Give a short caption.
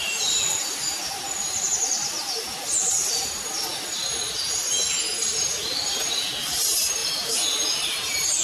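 Songbirds chirping and singing, many short calls and trills overlapping throughout, over a steady background hiss.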